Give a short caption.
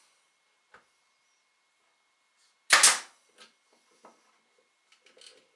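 Bostitch pneumatic nailer firing nails into a thin wooden box back.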